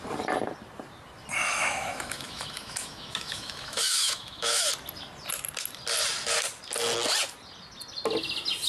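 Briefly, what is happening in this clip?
Cordless drill with a countersink bit running under load in four bursts, cutting countersinks for screw heads in a board.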